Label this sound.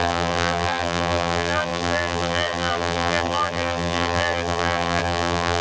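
airplane engine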